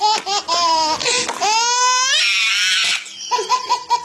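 A baby laughing hard: quick repeated bursts of laughter, then a long rising squeal and a breathy shriek in the middle, then more quick bursts of laughter near the end.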